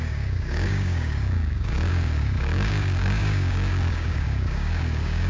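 2024 Bajaj Pulsar NS160's single-cylinder engine running and being revved through its underbelly exhaust. The pitch rises and falls several times, with a bassy thump in the note.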